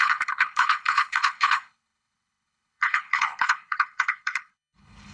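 Typing on a Logitech POP Keys wireless mechanical keyboard with round typewriter-style keycaps: a quick run of about a dozen key clacks, a pause of about a second, then a shorter run of about nine.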